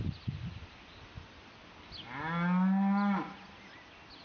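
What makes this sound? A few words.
cow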